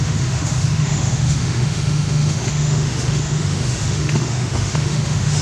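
A steady low rumble under a faint even hiss, with a brief rustle near the end.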